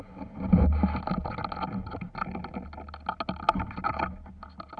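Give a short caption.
Shallow tidal water splashing and sloshing in three bursts.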